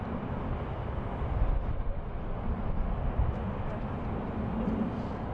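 Jet airliner engine noise at an airport: a loud, steady rumble that swells about one and a half seconds in and eases off again.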